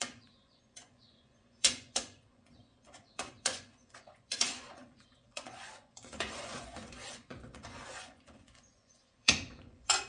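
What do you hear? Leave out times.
Spoon stirring and scraping in a metal cooking pot on a gas stove, with sharp clinks of metal on metal now and then.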